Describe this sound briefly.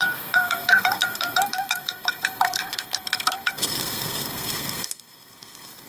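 Eggs beaten in a stainless steel bowl.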